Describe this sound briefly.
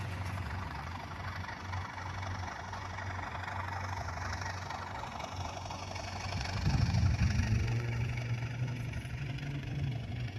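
Model Class 37 diesel locomotive and its wagons running along the track at slow speed.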